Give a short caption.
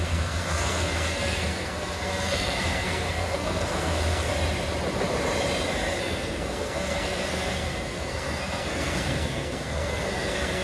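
Enclosed autorack freight cars rolling past at close range: a steady rumble and clatter of steel wheels on the rails.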